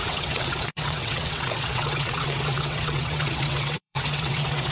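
Steady rushing noise like running water, over a low steady hum; the sound cuts out completely twice, briefly.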